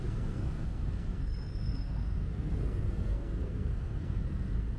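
Steady city street traffic in the rain: a continuous low rumble of vehicles over a hiss of rain. A short, thin, high-pitched whine sounds about one and a half seconds in.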